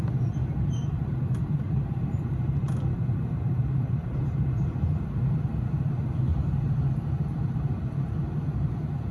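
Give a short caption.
Electric S-Bahn commuter train running, a steady low rumble of wheels and running gear heard from on board.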